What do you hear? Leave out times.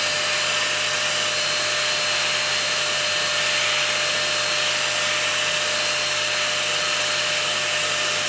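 Ultenic P30 Combo pet-grooming vacuum running steadily with its brush head on a dog's coat: a constant suction hiss with a steady motor whine.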